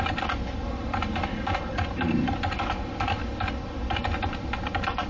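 Typing on a computer keyboard: uneven keystroke clicks, a few a second, as a sentence is typed out.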